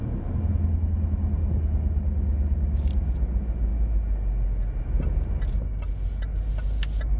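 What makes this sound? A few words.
car engine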